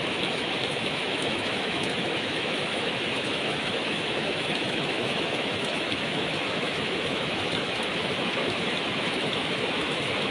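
Heavy rain falling steadily on a roof, splashing into pooled water and onto leaves and plastic seedling bags.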